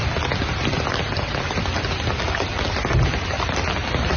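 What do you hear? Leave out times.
Steady rain falling, heard as an even hiss dotted with many separate drop ticks.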